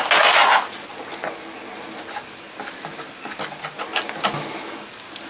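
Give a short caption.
Old rusty Unior 200 steel pincers and their wire hanger being handled, lifted out of an electrolysis rust-removal bath and set down on a plastic tray.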